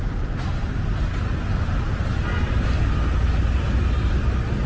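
Outdoor street noise: a steady low rumble of traffic.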